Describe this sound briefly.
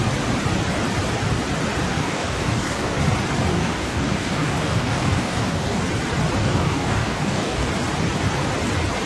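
Winter forest stream flowing: a steady, unbroken rush of running water, with no birdsong.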